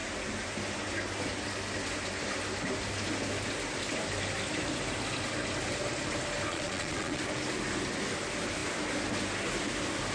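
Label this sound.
running water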